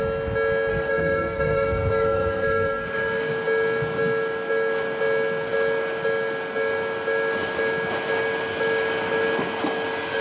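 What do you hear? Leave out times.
Japanese railway crossing alarm ringing its repeating bell at a steady pace.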